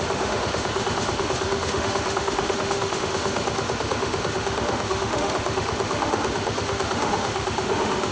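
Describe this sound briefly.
Zetor 25 K tractor's two-cylinder diesel engine running steadily with an even beat.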